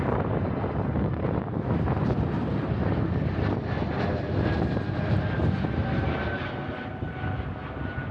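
Twin-engine jet airliner climbing out overhead after takeoff: loud, steady jet engine noise with a faint whine that slides slightly lower in pitch over the second half.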